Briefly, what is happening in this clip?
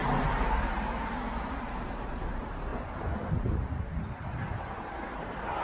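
Cars passing on a road, their tyre and engine noise swelling and fading.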